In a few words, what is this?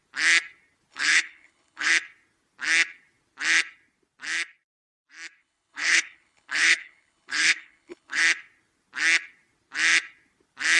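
duck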